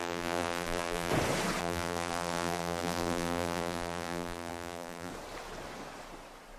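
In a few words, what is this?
rushing noise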